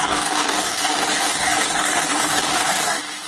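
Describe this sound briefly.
Scroll saw running, its fine blade cutting through 10 mm birch plywood with a steady mechanical chatter that dips briefly a few times.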